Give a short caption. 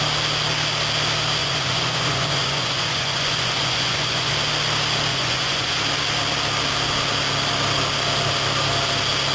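Motorcycle engine running at road speed with steady wind and road noise.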